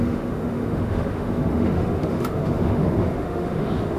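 Steady rumble of a road vehicle's engine and tyres, heard from inside the moving vehicle.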